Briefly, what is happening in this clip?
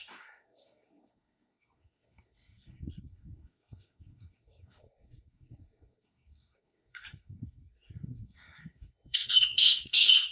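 Male black francolin singing.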